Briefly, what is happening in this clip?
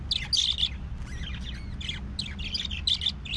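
Caged pet birds chirping and squawking in quick clusters of short, high calls, over a steady low hum.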